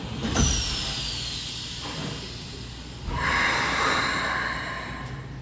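Keikyu 1000 series commuter train standing at a platform with a low hum. About three seconds in comes a sharp hiss of compressed air from the train's air system, which fades over a couple of seconds. A few clicks follow near the end.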